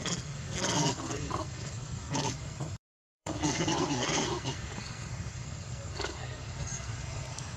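Long-tailed macaques giving short, harsh calls in about five separate bursts, over a steady low background hum. The sound cuts out for about half a second around three seconds in.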